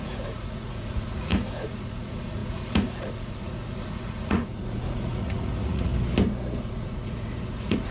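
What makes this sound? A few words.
knife chopping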